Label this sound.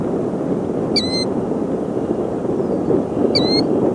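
bird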